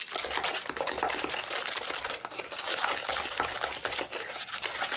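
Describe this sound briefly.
Egg yolks and sugar being beaten by hand with a whisk in a stainless steel bowl: fast, continuous scraping and clicking of the whisk against the metal, broken by a few short pauses.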